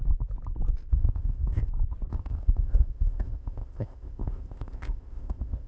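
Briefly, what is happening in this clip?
Boston Terrier puppy chewing and mouthing a microphone, heard right at the mic: a continuous low rumbling handling noise broken by many irregular clicks and knocks of teeth and jaw on the mic.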